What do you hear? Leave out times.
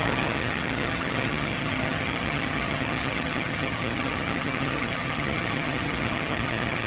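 Heavy diesel engine idling steadily.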